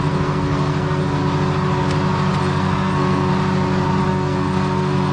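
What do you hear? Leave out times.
Detroit Diesel 3-71 three-cylinder two-stroke diesel engine running steadily.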